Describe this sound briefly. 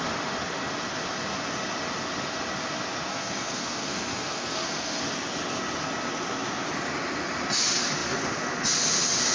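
Automatic welding machine on a transformer corrugated-fin line running, with a steady noisy hiss.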